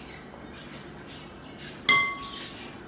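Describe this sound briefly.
Silicone spatula scraping paste off a steel spoon.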